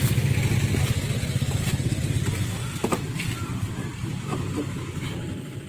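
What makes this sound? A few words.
engine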